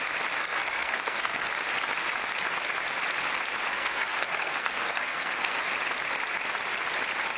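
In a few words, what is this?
audience applause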